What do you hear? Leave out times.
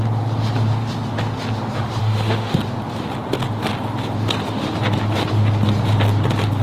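Footsteps of a person and a horse on a gravel paddock: irregular light crunches and clicks over a steady low hum.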